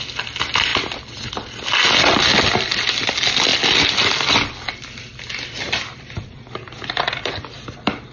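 A padded plastic mailer being opened and crinkled as a cardboard box is slid out of it. The rustling is loudest in two bursts, one and a half to two and a half seconds in and around three and a half seconds in, then turns to quieter handling with a few clicks.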